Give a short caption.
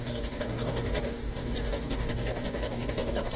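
Faber-Castell Polychromos colored pencil in green gold scratching lightly across paper as small spots are colored in, faint and steady.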